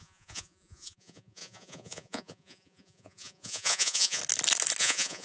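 Shiny booster-pack wrapper crinkling and tearing as it is ripped open, loudest for about two seconds near the end. Before that, a few light clicks of trading cards being handled.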